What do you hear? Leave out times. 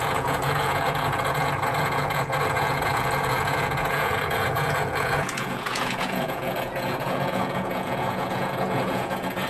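Washing machine drain pump running with a steady mechanical hum, a noise bad enough that the pump needs replacing.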